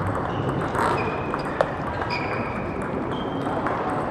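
Table tennis balls clicking on tables and bats: scattered light knocks, a sharper one about two seconds in, and a few brief high squeaks.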